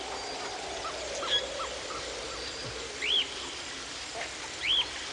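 Several birds calling over a steady jungle background: short hooked notes in the first half, then a loud arching whistled call twice, about a second and a half apart.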